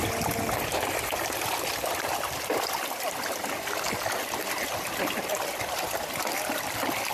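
Shallow shrimp-pond water splashing and trickling as waders drag a harvest net through it, with many small quick splashes scattered throughout.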